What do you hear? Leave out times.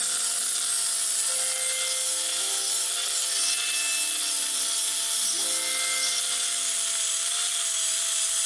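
Small right-angle power tool with a sanding disc running at steady speed, grinding down the edge of a thin wooden hull plank: a steady motor whine over an abrasive hiss.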